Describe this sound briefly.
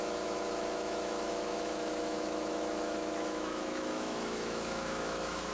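Titan AirCoat air-assisted airless paint sprayer running with a steady pump hum, while the spray gun hisses in long passes with short breaks as the trigger is pulled and released.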